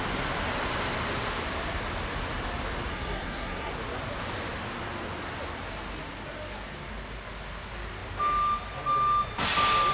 Sound effects > Human sounds and actions
MALLORCA TOWN 06
Recorded around a mixed-use neighbourhood of Palma in the early evening. 4 lanes of traffic including busses driving by, the banging of flower market being dismantled can be heard sometimes. People talking etc. Recorded with a Zoom H6, compressed slightly
ambience, background, foley, mallorca, town